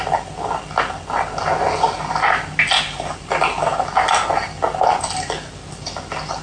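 Close-miked mouth sounds of eating soft chicken drumstick meat and biryani rice: wet chewing, lip smacks and clicks at irregular intervals.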